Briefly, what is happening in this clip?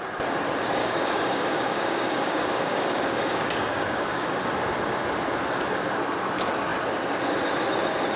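Metal lathe running slowly while single-point threading a steel shaft (1 inch, 14 threads per inch), pass after pass. A steady machine run with a high cutting hiss that comes and goes, broken by several sharp clicks.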